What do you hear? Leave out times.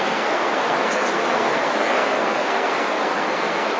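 Ocean surf breaking and washing up a black volcanic-sand beach: a steady, unbroken roar of waves.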